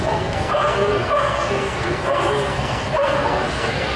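A dog barking in a series of short, excited barks, about one a second, while running an agility course.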